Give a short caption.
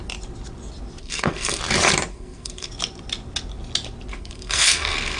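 Small plastic toy race car being handled: light clicks and rustling.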